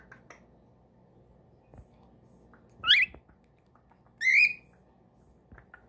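Cockatiel giving two short, loud calls about a second and a half apart: the first a quick rising whistle, the second a shorter chirp. A few faint clicks come near the start.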